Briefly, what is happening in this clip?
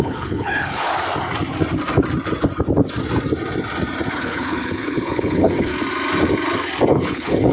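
Road and wind noise from a vehicle travelling along a street.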